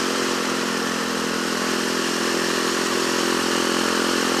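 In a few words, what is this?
motorcycle engine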